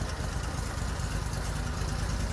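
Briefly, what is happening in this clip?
Freshly rebuilt Kohler Command CH670 22 HP V-twin engine in a Cub Cadet GT2550 garden tractor, running steadily.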